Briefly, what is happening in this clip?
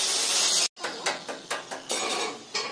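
Work on a mini corn thresher's motor mount.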